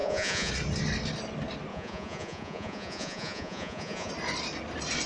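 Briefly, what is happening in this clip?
Scania single-deck bus on the move, heard from inside the saloon: the engine and drivetrain hum steadily while seats, panels and fittings rattle.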